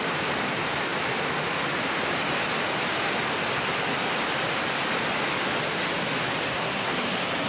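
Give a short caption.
Waterfall: a steady, loud rush of water pouring down over rock.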